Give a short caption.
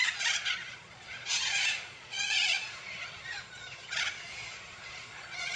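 Cockatoo calling: harsh, rasping calls repeated in quick runs with only short gaps between them.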